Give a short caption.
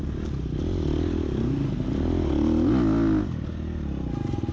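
Off-road dirt bike engine revving up and down through tight corners, heard close from on board the bike.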